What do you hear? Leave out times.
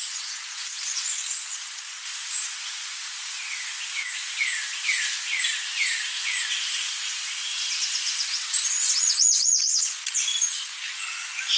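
Songbirds singing.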